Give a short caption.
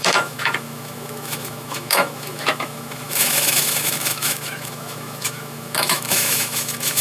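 Clear plastic bag rustling and crinkling as raw chicken thighs are handled inside it, in irregular spells with occasional sharp clicks and taps. A faint steady hum sits underneath.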